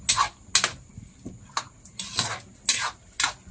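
A spatula scraping and clinking against a wok as the food is stirred: about six strokes in two runs, each stroke about half a second after the last.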